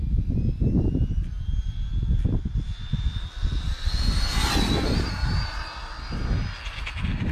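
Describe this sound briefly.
Arrma Infraction V2 6S brushless RC car on a full-speed pass.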